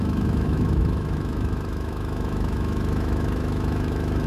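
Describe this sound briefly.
Small boat's motor running steadily under way.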